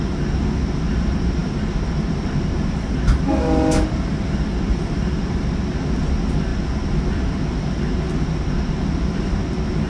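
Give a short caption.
Commuter train horn sounding four blasts, long, long, short, long, the grade-crossing warning pattern, with the last blast held longest. Under it runs the steady rumble of the train's wheels on the rails, heard from inside a coach moving at speed.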